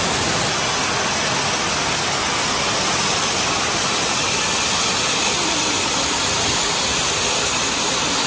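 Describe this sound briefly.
Steady industrial noise of a working steel plant mill hall: machinery and blowers running together as one even, hissing din with no distinct strokes.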